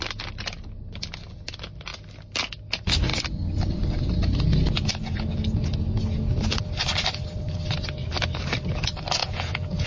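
Plastic snack packaging crinkling and crackling as it is handled and torn open, with irregular clicks throughout. A steady low rumble joins about three seconds in.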